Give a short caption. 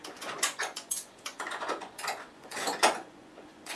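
Hand socket ratchet clicking in quick runs with short pauses, tightening the nuts on the bolts that join the sections of a garage door opener's rail.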